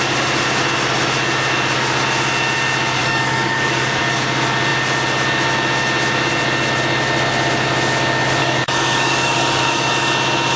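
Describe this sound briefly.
Fire engine running steadily at one constant speed: a low drone with a steady high whine over it and a hiss beneath.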